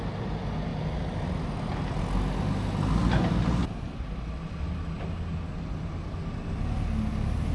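Motor vehicle engine running with road noise: a steady low hum. The sound changes abruptly about three and a half seconds in.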